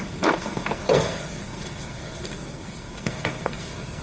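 Sparse light clicks and taps of small parts and a grease container being picked up and handled by hand, with two clicks in quick succession near the end.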